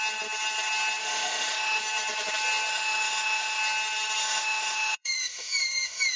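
Wood lathe running with a steady whine while a hand chisel cuts grooves into a spinning wooden tyre. About four and a half seconds in this breaks off and a handheld rotary tool with a small cutoff disc takes over, its whine dipping and recovering about three times a second as the disc cuts tread notches into the wood.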